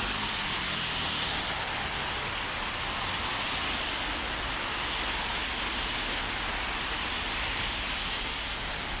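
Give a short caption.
Steady rain with road traffic passing on a wet road: several vehicles swish by in slow swells over a low engine rumble.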